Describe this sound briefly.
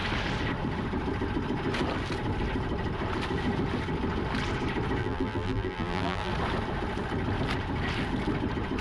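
Fishing boat's engine running steadily, a continuous low rumble with scattered short knocks or clatters over it.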